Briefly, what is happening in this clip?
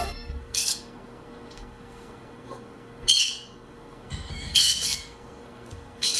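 Green-cheeked conures squawking.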